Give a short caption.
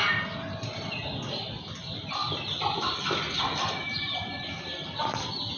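Chickens clucking quietly.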